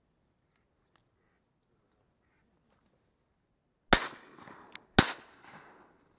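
Two shotgun shots about a second apart, a little over four seconds in, each followed by a short fading echo.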